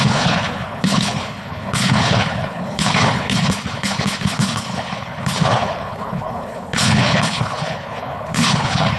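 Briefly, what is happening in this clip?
Blank gunfire from rifles and a machine gun in a staged battle.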